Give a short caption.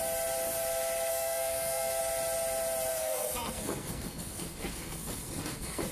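Steam locomotive's chime whistle sounding the grade-crossing signal: two long blasts, a short one and a final long one, each a chord of several notes, over the steady steam hiss and running noise of the moving train.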